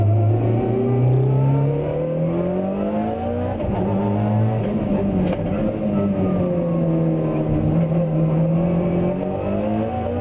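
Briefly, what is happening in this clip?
Race car engine heard from inside the cabin during a track lap, its pitch rising and falling repeatedly with the throttle.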